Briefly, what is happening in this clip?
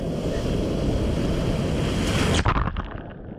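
Breaking sea surf churning and foaming close around a waterproof action camera at water level, with wind on the microphone.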